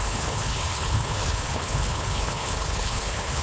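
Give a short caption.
High-pressure car-wash pump running steadily with a pulsing low drone, under the continuous hiss of its water jet spraying a van's wheel and wheel arch.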